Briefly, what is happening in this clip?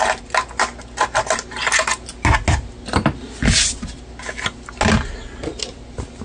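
Small hand tool scraping and clicking inside a freshly drilled hole in a holster as the hole is cleaned out. Irregular handling clicks run throughout, with a few louder knocks of the holster and tool against the bench.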